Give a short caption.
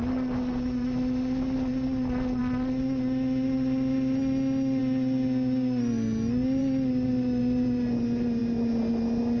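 Team BlackSheep Discovery Pro quadcopter's electric motors and propellers running with a steady buzzing whine, heard from the camera on board.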